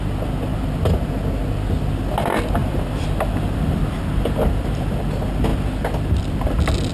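Scattered light taps and clicks on the parked car, with a sharp knock about a second in and a louder clatter about two and a half seconds in, over a low steady hum.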